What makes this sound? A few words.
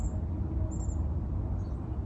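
chirp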